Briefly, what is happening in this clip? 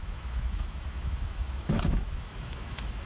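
Toyota Celica's front seat being released and tipped forward to open the way to the rear seats.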